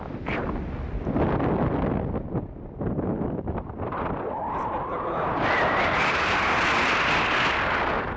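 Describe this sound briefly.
Wind rushing over a phone's microphone during a paraglider flight, loud and gusting, with a few short lulls.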